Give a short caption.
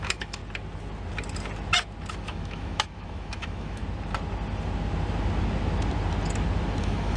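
Hand wrench clicking and clinking against metal in short, irregular strokes as a bolt on the CAT C15 engine's fan-belt drive is snugged up, over a steady low rumble.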